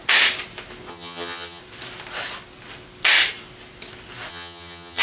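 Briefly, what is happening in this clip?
Staple gun firing staples through upholstery fabric into an ottoman frame.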